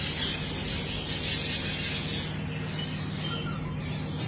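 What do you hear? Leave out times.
English budgerigars chirping softly over a steady hiss and low hum.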